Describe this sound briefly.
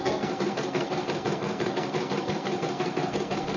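CNY E900 computerized embroidery machine stitching out a design: a steady, rapid, even needle rhythm over the hum of its motor.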